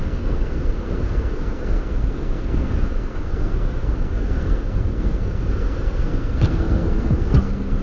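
Adventure motorcycle riding at a steady speed on a gravel road: steady engine and wind noise, heaviest in the low end, from a handlebar or helmet camera.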